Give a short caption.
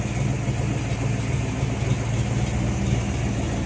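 A 1957 Chevrolet Bel Air's 396 small-block V8 idling steadily, exhausting through fenderwell headers.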